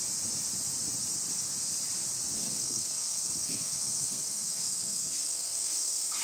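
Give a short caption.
Cicadas buzzing in one steady, high, unbroken drone.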